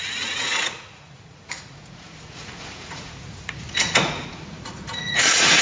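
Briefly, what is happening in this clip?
Cordless impact wrench rattling as it undoes a BMW E46's rear brake caliper bracket bolts.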